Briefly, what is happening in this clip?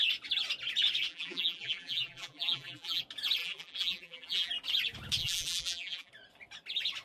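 A flock of budgerigars chattering and warbling nonstop in quick, high twittering calls. Three short low thuds sound through it.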